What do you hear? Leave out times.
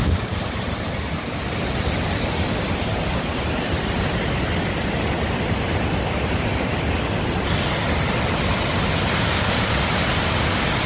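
Mountain waterfall and cascading stream rushing over rocks, a steady, even roar of falling water.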